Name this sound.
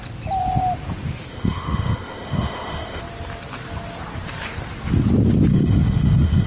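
rural ambience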